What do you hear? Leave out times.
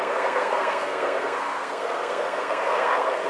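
A radio-controlled model airplane's engine running steadily, swelling and fading a little in loudness.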